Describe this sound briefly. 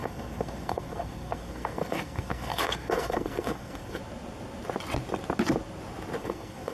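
Cardboard trading cards handled one by one: irregular light clicks, flicks and rustles as each card is slid off a stack.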